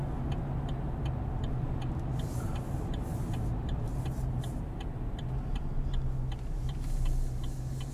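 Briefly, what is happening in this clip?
Cabin sound of a 2021 Chevrolet Silverado's 3.0 L Duramax inline-six turbo diesel pulling the truck at road speed.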